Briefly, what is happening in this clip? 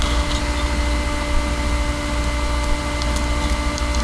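Scattered light clicks and taps of a mailed package being handled and opened, over a steady low hum.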